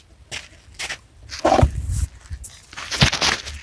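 Handling noise from a phone camera being picked up and moved in close: a few light scuffs and rubs, then a sharp knock a little over two and a half seconds in, the loudest sound.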